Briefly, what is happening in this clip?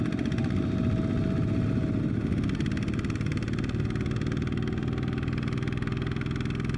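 Single-cylinder diesel engines of two-wheel walking tractors (power tillers) running while they pull trailers of rice sacks.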